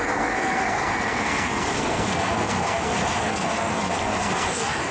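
East Midlands Trains Class 222 Meridian diesel multiple unit passing through the station at speed. A loud, steady rush of wheel, air and engine noise that drops away near the end as the train clears.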